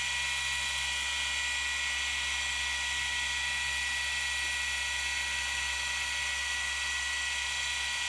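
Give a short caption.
Syil X5 CNC milling machine's spindle running with an end mill cutting metal: a steady whine made of several fixed tones over a hiss.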